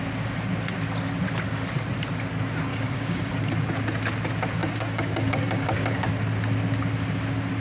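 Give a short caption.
A small engine running steadily at one pitch, with rapid ticking that comes and goes over the hum.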